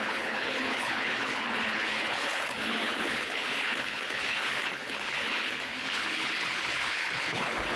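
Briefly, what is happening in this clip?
00 gauge model train running on track.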